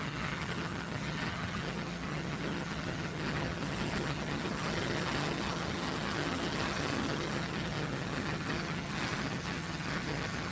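Steady wind rush over the microphone while riding a Ducati Supersport 939 at speed, with the bike's 937 cc V-twin engine running faintly underneath.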